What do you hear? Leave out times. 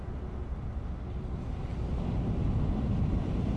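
Steady low rumble of wind buffeting the microphone, mixed with small waves breaking on a sandy beach, swelling and easing slowly.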